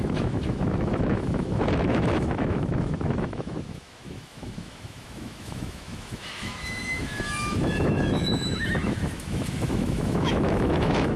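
A horse whinnies in a short series of calls about six and a half to eight and a half seconds in, over hoofbeats of a barrel-racing horse galloping on arena dirt and wind on the microphone.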